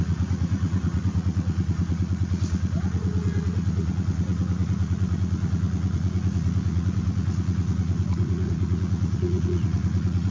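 An engine running steadily with a fast, even pulse and no change in speed. A few faint short chirps sound over it.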